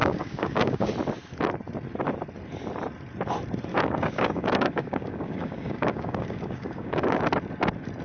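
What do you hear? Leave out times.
Wind rushing over the microphone of a camera carried on a moving bicycle, with a steady low rumble and frequent short knocks from riding over rough, patched asphalt.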